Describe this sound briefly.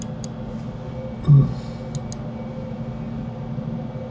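Computer mouse clicking.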